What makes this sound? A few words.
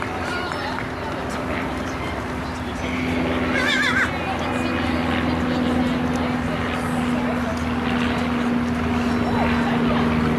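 horse hooves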